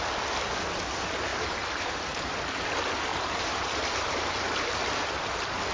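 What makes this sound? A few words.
ambient noise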